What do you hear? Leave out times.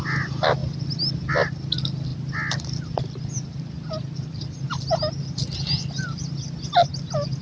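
Francolins calling.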